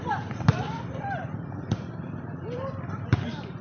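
A volleyball struck by players' hands three times during a rally, sharp slaps about one, two and three seconds in, the last the loudest, over distant voices of players and spectators.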